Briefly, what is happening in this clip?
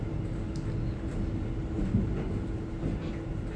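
Suburban train heard from inside its vestibule while rolling along the track: a steady low rumble with a constant hum, and scattered clicks and rattles from the carriage.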